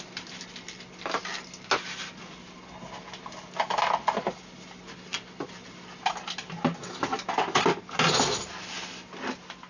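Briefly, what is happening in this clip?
Irregular clicks and clatters of small hard items, nail-supply pieces and colour chart boards, being picked up, moved and set down on a worktable while it is tidied.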